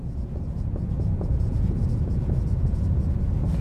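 A person writing by hand, the pen or marker scratching steadily with small ticks over a low rumble.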